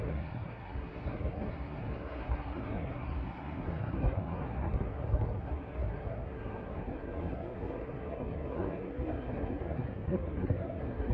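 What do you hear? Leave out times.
Jet airliner engines: a steady, loud, low rumble whose hissing top slowly dulls as the aircraft draws away.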